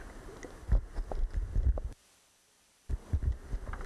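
Handling noise on a handheld microphone: irregular low thumps and rumble with a few faint clicks. The sound cuts out for about a second just past the middle, then the thumps return.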